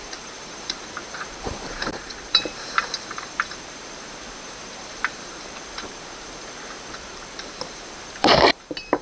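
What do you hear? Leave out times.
Scattered light metallic clicks and ticks of a socket on a long extension turning out bolts from an outboard motor's housing.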